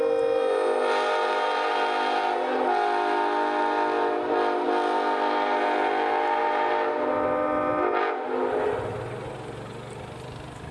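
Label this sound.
train horn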